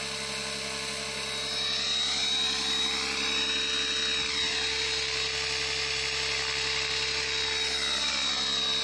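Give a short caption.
Align T-Rex 700 radio-controlled helicopter hovering hands-off under GPS position hold: a steady high whine from its drive over the rotor hum.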